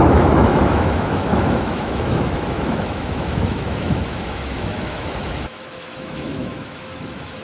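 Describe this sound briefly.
Two long rolls of thunder over steady rain.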